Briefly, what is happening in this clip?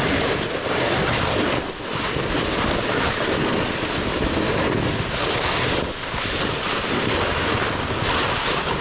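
Snowboard riding through chopped-up, lumpy snow: the board scraping and hissing over the bumps without a break, with wind buffeting the microphone.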